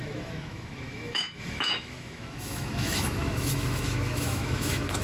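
Two sharp metallic clinks of steel casting-mould flask pieces knocked together as they are handled, about half a second apart, each ringing briefly. A steady low hum comes in from about halfway.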